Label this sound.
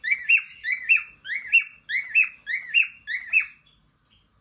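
cockatiel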